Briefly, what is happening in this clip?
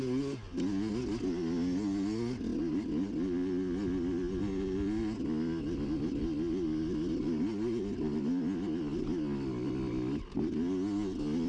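Enduro dirt bike engine being ridden over rough ground, its pitch rising and falling continuously with the throttle.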